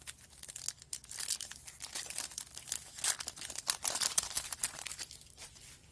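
Plastic trading-card pack wrapper crinkling and tearing as it is opened, a dense run of crackles that dies away about four and a half seconds in.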